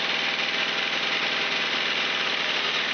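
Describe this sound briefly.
Tractor engine running steadily, turning the propeller shaft that drives a circular sawmill blade through double V-belts.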